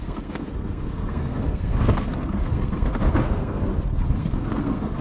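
Wind buffeting the microphone and mountain bike tyres rumbling over a trail during a descent, with a few sharper rattles over bumps, the loudest about two seconds in.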